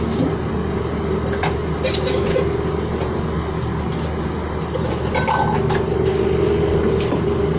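Dishes and utensils being handled: a few scattered clinks and knocks over a steady low background hum.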